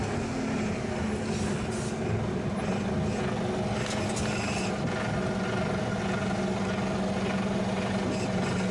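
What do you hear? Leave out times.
Mercedes Actros truck's diesel engine heard from inside the cab as the truck pulls away and drives slowly.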